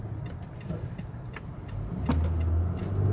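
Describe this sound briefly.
Road noise heard from inside a moving car: a steady low rumble of engine and tyres, with small clicks and rattles in the cabin.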